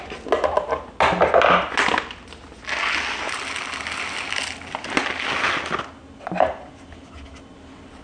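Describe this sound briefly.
Dry food being decanted into clear plastic airtight containers: plastic packaging crinkling, with sharp clicks and knocks from the containers and their lids.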